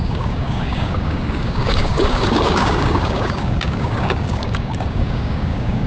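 Shallow, fast-flowing river water rushing, with wind on the microphone. About one and a half seconds in there is a louder burst of splashing lasting about a second as a hooked walleye thrashes in the shallows, and a sharp click or two follow near three and a half seconds in.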